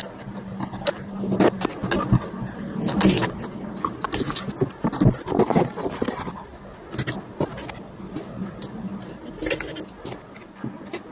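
Irregular small metallic clicks, taps and rattles of hands working bolts, spring washers and metal connecting plates on the terminals of a pack of Headway LiFePO4 cells in plastic holders, with one sharper knock about four and a half seconds in.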